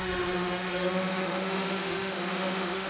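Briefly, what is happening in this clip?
Hexacopter's six electric motors and propellers buzzing in flight, a steady layered drone whose pitch wavers up and down as the throttle shifts.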